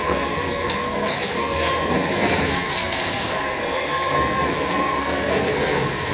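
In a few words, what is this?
vacuum cleaner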